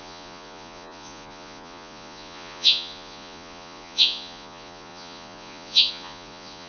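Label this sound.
sparrow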